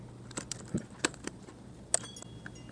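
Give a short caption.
Small plastic clicks and snaps of a MacBook Pro key cap being levered off its scissor mechanism with a fingernail. The clicks come in two irregular clusters.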